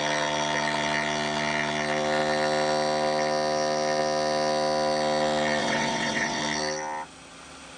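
Single-insert 12 mm indexable endmill at 4600 RPM rough-milling St37 steel: a loud, steady pitched buzz of the cut. It drops away about seven seconds in and starts again right at the end.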